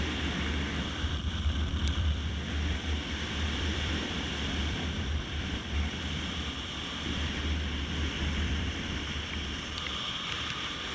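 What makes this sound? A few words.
helicopter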